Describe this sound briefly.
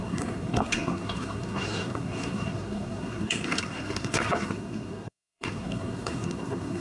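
Close-up chewing and biting of food, with scattered sharp crunchy clicks.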